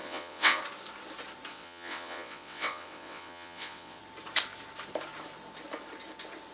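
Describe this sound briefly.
Irregular metallic clicks and knocks as the lever of a Baja No Pinch tire tool is worked, forcing a dirt bike tire's bead over the spoked rim a couple of inches at a time. A faint steady tone sits underneath.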